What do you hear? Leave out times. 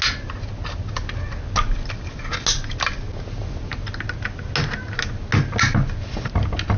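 Sharp plastic clicks and taps as RJ25 cable plugs are pushed into the ports of the mBot Ranger's clear plastic main-board case and the cables are handled.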